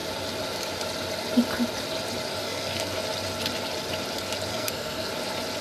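A pan of chicken masala sizzling steadily on the stove, with a few faint crackles.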